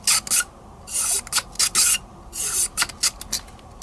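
Solvent-wet bore brush on a cleaning rod scrubbing back and forth inside a CZ 75 pistol barrel: a run of short, uneven scraping strokes.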